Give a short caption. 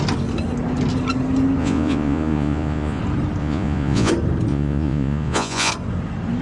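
Semi-trailer landing gear being hand-cranked down: a run of small regular clicks from the crank and gearbox.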